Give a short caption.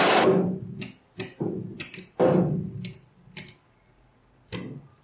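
Small magnetic balls handled on a tabletop: several sharp clicks as balls snap together, with longer rattling, scraping swells between them as slabs of balls are pressed and worked by hand.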